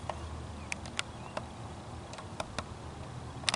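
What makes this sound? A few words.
clicks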